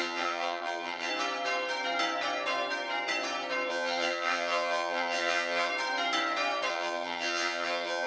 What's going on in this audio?
Soundscapes > Urban
A morning bell ringing recording of a local church. Edited in RX11.